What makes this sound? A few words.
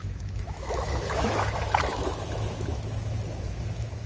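waves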